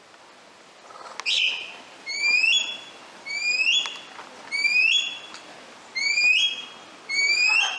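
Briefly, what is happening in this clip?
Superb lyrebird singing at close range.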